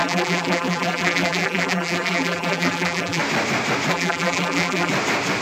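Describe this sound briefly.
Vibrating steel pan feeder running, a loud steady rattle with a rapid, even pulse, with crushed stone clattering along the pan.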